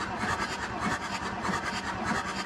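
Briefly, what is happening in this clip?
Starter motor cranking an Audi 2.5 TDI V6 diesel (AKN) with all its glow plugs removed, a steady, rapid churning. This is the compression test of cylinder two, which builds to a healthy 24 bar.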